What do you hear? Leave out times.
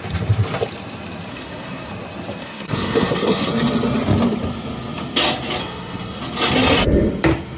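Kitchen work: water splashing and running at times, with scattered clinks and knocks of utensils and dishes.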